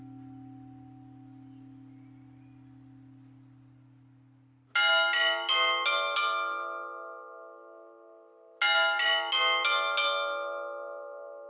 Grand Place, Harnes, France - Harnes - église St Martin - carillon automatisé
Harnes - église St Martin - Ritournelles automatisées et heures (10h et 11h)